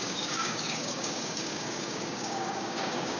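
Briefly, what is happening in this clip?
Automatic rollover car wash running, its red cloth brushes and water sprays working over a car: a steady rush of spraying water.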